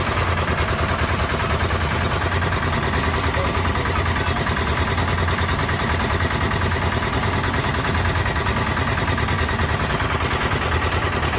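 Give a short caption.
Heavy engine-driven machinery running steadily and loudly, with a strong low hum and a fast, dense clatter.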